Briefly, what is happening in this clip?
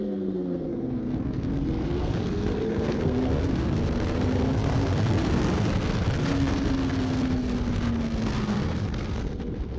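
2007 Yamaha R1's inline-four engine held at high revs on the race start.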